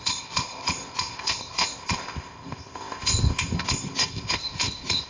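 Metal tent stakes being driven in with a hammer: sharp ringing clangs about three a second, a run of eight strikes, a pause, then five more before the striking stops.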